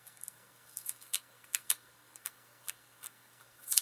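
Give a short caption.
Wire wrinkle-making finishing tool scratching and jabbing across plastic wrap laid over soft clay: a run of short crinkly scratches and squeaks, at irregular intervals.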